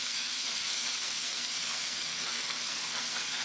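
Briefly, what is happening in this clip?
A rice and vegetable mix hits a hot nonstick wok and sizzles loudly, the hiss slowly dying down as the pan takes the load.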